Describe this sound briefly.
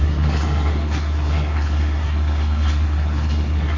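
Bangladesh Railway intercity passenger train pulling slowly out of a station: the coaches roll past over a loud, steady low hum, with irregular clicks and clanks from the wheels and couplings.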